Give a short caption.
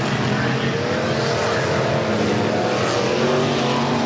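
A field of street stock race cars running flat out on a dirt oval, several engines at once, their pitch rising and falling as they lift and accelerate.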